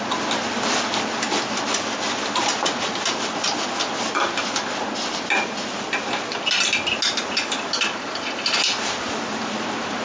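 Hand tools on small engine bolts as they are brought down evenly: faint, irregular metal clicks and clinks, likely a ratchet, with a cluster of them a little past the middle.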